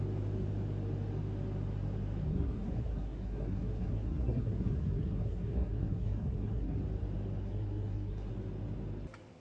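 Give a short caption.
Volvo wheel loader's diesel engine running steadily as it scrapes manure along the barn alley.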